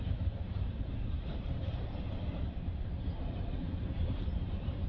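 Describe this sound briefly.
Double-stack container freight train rolling past, a steady rumble of wheels on rail.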